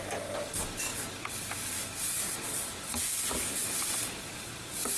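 Keys clicking on an IBM PC Convertible keyboard as it is rebooted, then several short hissing, scraping bursts from its 3.5-inch floppy drive as the machine restarts, the loudest near the end.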